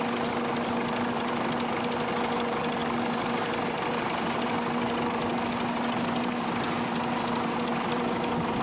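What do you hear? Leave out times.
Vintage tractor engines running steadily under load while pulling ploughs through the soil.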